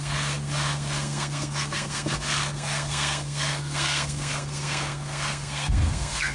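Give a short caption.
Foam sponge soaked in linseed oil rubbing along black plastic bumper trim in quick, repeated swishing strokes, over a steady low hum.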